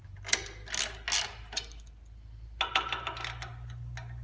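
Metal clicks and scraping as the adjustable work rest on a KMG belt grinder's horizontal conversion kit is loosened and moved by hand: a few short clicks in the first two seconds, then a longer metallic scrape about three seconds in. A steady low hum runs underneath.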